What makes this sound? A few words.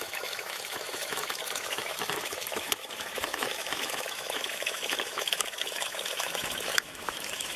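running water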